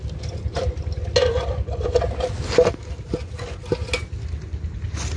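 Dry twigs and brush rustling and snapping as they are handled: a scatter of light clicks and crackles, with one sharper knock about two and a half seconds in.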